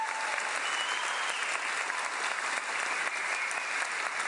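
Audience applauding steadily, with a couple of held whoops from the crowd near the start and about a second in.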